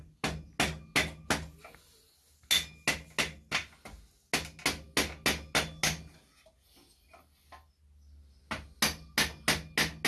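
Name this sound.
hammer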